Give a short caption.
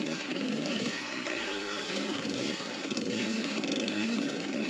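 Kawasaki KDX200 two-stroke single-cylinder dirt bike engine revving up and down continuously under riding, its pitch swinging with the throttle.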